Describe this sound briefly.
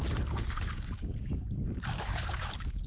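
Wind buffeting the microphone as a steady low rumble.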